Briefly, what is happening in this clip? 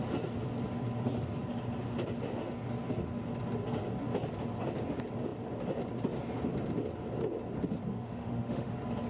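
A train running at speed, heard from inside the carriage: a steady rumble of wheels on the rails under a constant low hum.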